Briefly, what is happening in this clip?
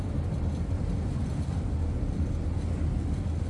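A ferry's engine running with a steady low drone, over the rush of its churning wake and wind buffeting the microphone.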